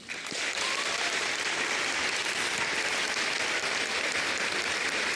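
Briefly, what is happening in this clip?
A large choir's final held chord cuts off and fades in the gymnasium's echo.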